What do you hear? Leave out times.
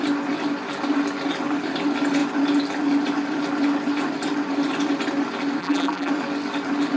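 A steady mechanical hum with a constant crackling, watery hiss over it.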